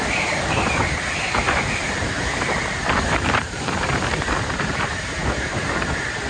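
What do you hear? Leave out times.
Hurricane-force wind blowing and gusting against the microphone, with a wavering high whistle and scattered clatter.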